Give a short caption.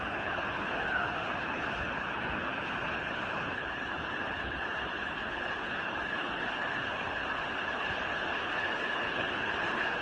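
Whitewater rapids rushing over a bedrock slide in a creek: a steady, loud roar of churning water.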